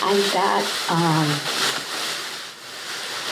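Plastic shopping bag rustling and crinkling as items are dug out of it. A woman's voice murmurs briefly twice about half a second in.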